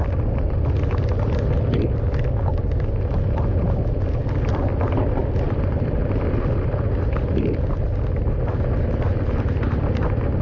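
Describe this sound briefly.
A car driving in the rain: a steady, heavy low rumble of road and engine noise, with many small sharp ticks of raindrops hitting the car throughout.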